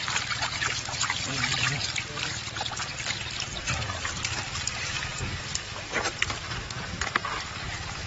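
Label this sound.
fish splashing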